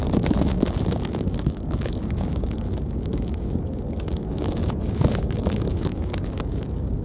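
Blizzard wind blowing over the microphone: a steady rushing noise with a heavy low rumble, hiss and scattered small ticks.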